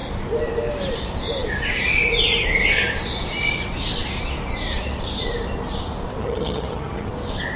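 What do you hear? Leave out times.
Several birds calling: many quick, high chirps in bursts and runs.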